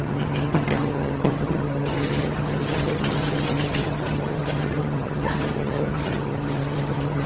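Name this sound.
plastic bag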